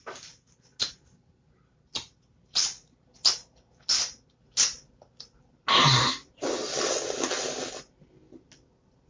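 A girl's short sharp breaths through the mouth, a string of them at about one every two-thirds of a second, then a sudden loud voiced burst, like a cough or sneeze, running into a long breathy exhale of about a second and a half.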